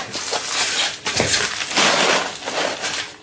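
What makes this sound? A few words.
packing paper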